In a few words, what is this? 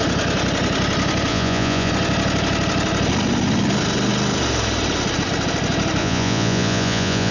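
lawn tractor engine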